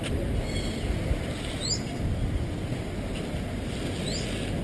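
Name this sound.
bird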